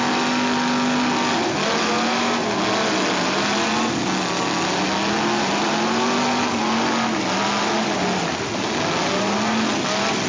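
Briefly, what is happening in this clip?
Several demolition derby car engines revving hard, their pitch repeatedly rising and falling as the cars push and ram one another, over a loud continuous din.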